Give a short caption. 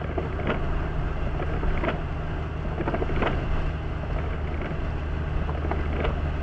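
Car cabin at about 70 km/h on a wet road: steady engine hum and tyre hiss.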